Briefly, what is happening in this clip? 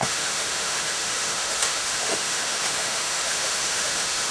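Ice axe picks striking waterfall ice.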